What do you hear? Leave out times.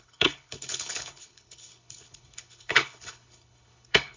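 A small stack of round cards being shuffled in the hands.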